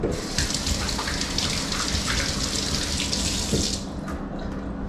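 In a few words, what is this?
water tap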